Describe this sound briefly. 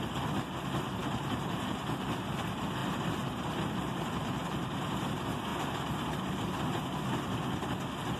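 John Deere 1170 combine harvester's diesel engine running steadily.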